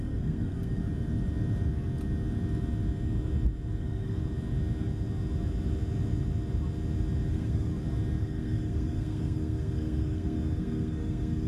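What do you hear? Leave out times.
Boeing 737-700's CFM56-7B turbofan engines at takeoff thrust, heard from inside the cabin over the wing: a loud, steady roar with several steady tones on top, running through the takeoff roll and on into the climb after liftoff.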